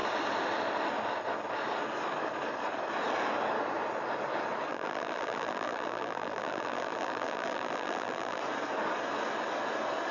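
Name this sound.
propane torch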